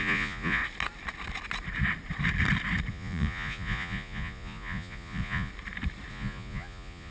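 Water rushing and slapping along a heeling Grand Surprise sailboat's hull under sail, with wind buffeting the microphone and irregular knocks, the loudest about two and a half seconds in.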